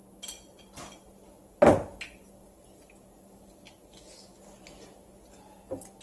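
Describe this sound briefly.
Clicks and knocks from a dual-cartridge adhesive applicator gun being handled, its plunger rods and frame rattling.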